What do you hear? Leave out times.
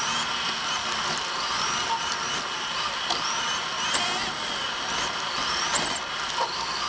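Onboard sound of a Team Associated TC5 electric RC touring car racing: the motor and drivetrain whine climbs in pitch again and again with each burst of throttle, over a steady hiss of tyres and air.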